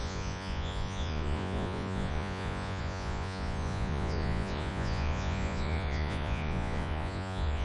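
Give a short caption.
Outdoor ambience.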